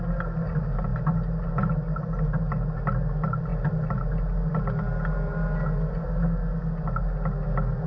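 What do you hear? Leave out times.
Diesel engine of a motor grader running steadily under load, heard from inside the cab, with a whine that slides up and down in pitch over it. Scattered ticks and scrapes come from the blade working through dry, sandy dirt.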